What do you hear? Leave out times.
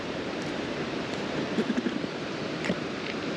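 Steady rush of flowing stream water.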